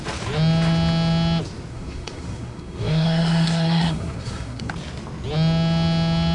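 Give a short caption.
A mobile phone buzzing for an incoming call.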